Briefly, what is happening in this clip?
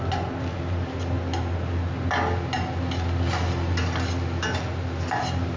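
A metal spatula stirring ground meat in a stainless steel pot, scraping and knocking against the pan.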